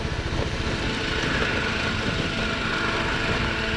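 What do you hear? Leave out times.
BMW G310GS motorcycle's single-cylinder engine running steadily while riding along a gravel track.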